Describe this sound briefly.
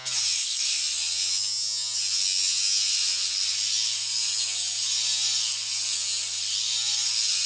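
A small handheld electric power tool running.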